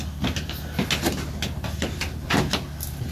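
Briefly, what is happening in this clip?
Scattered light knocks and clicks, about eight in all, from people walking in and handling metal cookware, over a faint steady low hum.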